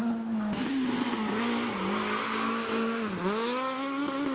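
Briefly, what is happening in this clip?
Rally car engines at high revs.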